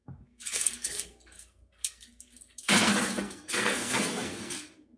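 Kitchen handling noise as a loaf pan of bread is put back into the oven: a knock about half a second in, then a loud rustling scrape from about halfway through that lasts about two seconds.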